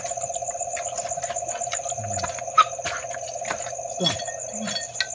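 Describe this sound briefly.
A steady chorus of night insects calling at two unbroken pitches, one middling and one very high. Over it come scattered short clicks.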